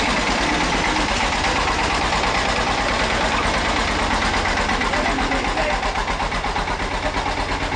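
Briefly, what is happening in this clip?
Small tractor's engine running steadily close by, with an even, fast beat.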